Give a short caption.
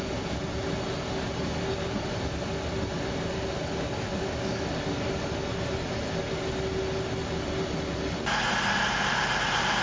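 Freight trains passing close by at a station: first a long train of oil tank wagons rolling past with steady wheel noise on the rails.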